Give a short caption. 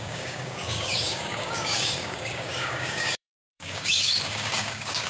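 Crablets deep-frying with garlic in hot oil: a steady crackling sizzle full of fine pops.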